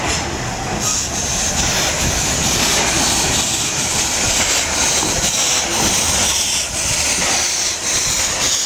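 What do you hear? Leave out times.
Steam locomotive on the move: a steady high squeal and hiss over frequent knocks and clicks of wheels on the track.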